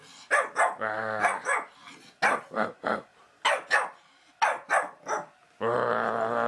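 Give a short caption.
Staffordshire Bull Terrier puppy barking in play.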